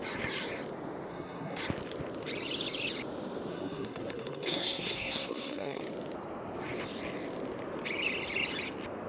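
Fishing reel clicking in about five separate bursts of a second or two each while a hooked white bass is fought and reeled in.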